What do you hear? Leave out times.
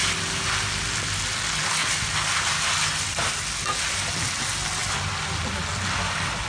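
Morning glory (water spinach) sizzling in a hot metal wok with fermented soybeans and pork, stirred and turned with a wooden spatula that scrapes the pan in repeated strokes.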